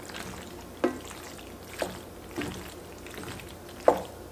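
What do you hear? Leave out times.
Wooden spatula stirring cooked pasta shells into a thick cheese sauce in an enameled cast-iron pot. It makes wet squishing and scattered knocks and scrapes of wood against the pot.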